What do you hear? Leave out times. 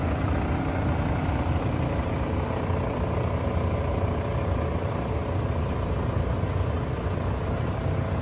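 Steady hum of running industrial paper-cutting machinery.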